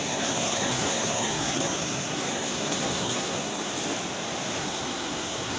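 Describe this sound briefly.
Rough sea surf.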